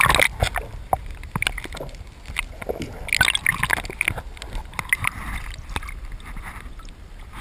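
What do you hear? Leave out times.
Water sloshing and gurgling around a camera's waterproof housing held underwater, coming in irregular muffled surges.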